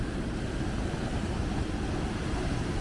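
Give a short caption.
Steady low rumbling noise with no distinct events, its loudness fluttering unevenly throughout.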